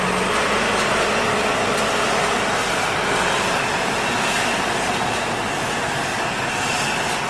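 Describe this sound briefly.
New Holland CR10.90 combine harvesters running: a steady diesel engine and threshing-machinery drone.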